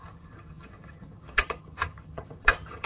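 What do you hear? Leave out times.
Gloved hands working the wiring inside a sheet-metal wall heater: scattered clicks, rubs and light metallic taps as wires and push-on terminals are handled.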